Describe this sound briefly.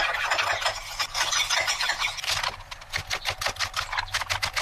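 A kitchen knife cutting crisp romaine lettuce leaves, with scattered crunching snaps.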